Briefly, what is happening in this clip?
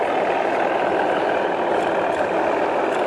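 Sound-fitted model diesel locomotive: a recorded diesel engine sound played through the model's small speaker, running steadily with slight shifts in pitch.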